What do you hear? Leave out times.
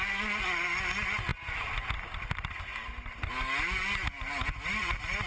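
Motocross bike engine being ridden hard, its pitch climbing again and again as it revs up through the gears and easing off between. Heavy wind buffeting and rumble on the microphone throughout.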